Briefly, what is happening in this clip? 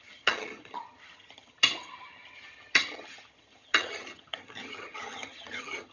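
Metal ladle stirring a watery mango curry in a metal kadhai.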